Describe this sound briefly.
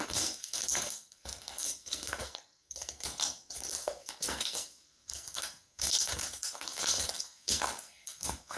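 Broken plastic pieces of a toy train crunching and cracking under Nike Air Force 1 sneaker soles.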